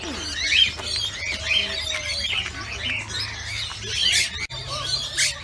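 A flock of aviary birds, cockatiels among them, chirping and calling at once in a busy, overlapping chatter.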